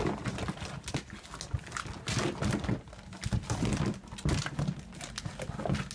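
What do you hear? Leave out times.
Plastic crinkling and rustling with scattered knocks and bumps as a cat scrambles among plastic bags and storage bins.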